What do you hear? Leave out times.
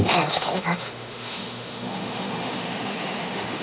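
A can of Loctite expanding spray foam dispensing through its straw nozzle.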